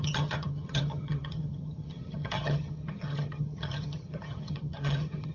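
Brass retainer ring being threaded by hand onto a Kohler bathroom faucet body over the new cartridge: scattered light metallic clicks and scrapes, a few of them louder.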